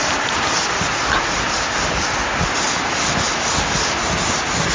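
Board duster rubbed back and forth across a chalkboard, wiping off chalk: a faint, soft scrubbing.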